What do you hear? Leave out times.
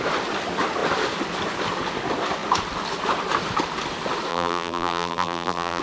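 Shallow stream water splashing and sloshing as people wade through it and sweep a hand net, over the steady rush of flowing water.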